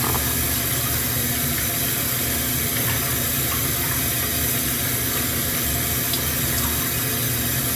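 Hot-water tap running steadily into a bathroom sink.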